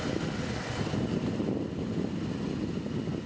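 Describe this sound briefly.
1950 Ford flathead V8 idling steadily while it warms up from a cold start, its choke taken off early.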